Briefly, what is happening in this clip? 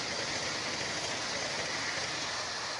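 Train 18 electric multiple-unit trainset passing at speed: a steady rush of wheel and air noise that eases slightly.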